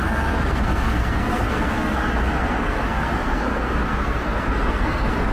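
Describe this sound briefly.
Road traffic on a busy city street.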